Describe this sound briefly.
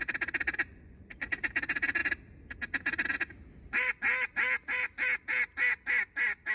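Echo Breaker mallard duck call blown hard and close: a few quick chattering runs of rapid quacks.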